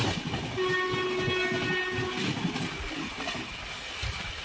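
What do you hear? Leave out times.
Moving passenger train running on the track, with steady rumble and wheel clatter.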